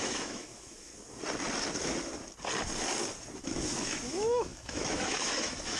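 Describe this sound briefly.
Wind rushing over the microphone of a camera moving fast downhill, mixed with the scrape of skis or a board sliding on groomed snow.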